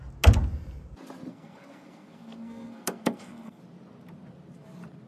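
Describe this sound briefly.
Hand ratchet PEX crimping tool working on copper crimp rings: a string of sharp metal clicks and clacks.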